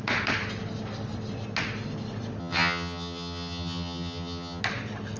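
Chalk knocking on a blackboard during writing: a quick pair of sharp taps shortly after the start, then single taps near two, three and five seconds in. A faint steady hum of room noise runs underneath.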